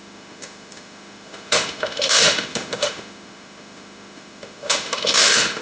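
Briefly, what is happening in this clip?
Original Odhner pinwheel mechanical calculator being worked by hand: setting levers moved and the crank turned, each action a short run of sharp clicks and clatter.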